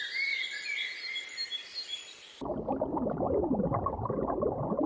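A string of high, quick chirping calls lasts about two and a half seconds, then cuts abruptly to a low, rough rumbling sound with a dipping tone in it.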